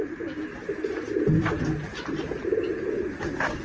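Domestic pigeons cooing: several low coos overlapping one another without a break.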